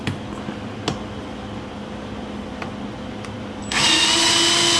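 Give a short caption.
A power drill-driver driving the screw that holds the sheet-metal junction box cover on a dishwasher.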